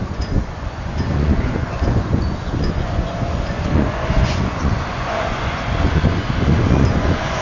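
Wind buffeting the microphone in uneven gusts, the loudest thing throughout. Under it, a first-generation Subaru Forester's flat-four engine runs faintly as the car drives the skidpan, its tone coming through most clearly in the middle.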